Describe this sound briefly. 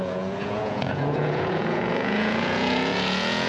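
Car engine pulling under throttle, its pitch climbing steadily.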